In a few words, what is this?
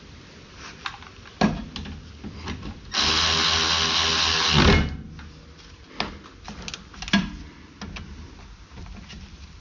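power tool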